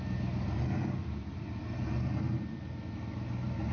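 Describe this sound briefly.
A door shuts.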